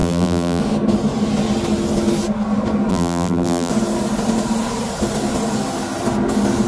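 Gravity-feed spray gun hissing as it sprays car paint, cutting out briefly several times, over a steady low hum.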